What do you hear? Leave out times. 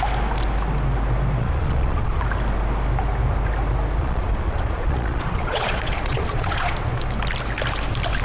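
Bare feet paddling in swimming-pool water, with three bouts of splashing and sloshing.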